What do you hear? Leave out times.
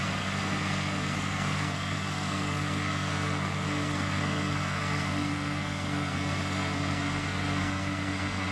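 John Deere 4055 tractor's diesel engine running steadily under load, driving a New Holland FP230 forage harvester as it chops hay and blows it into a wagon.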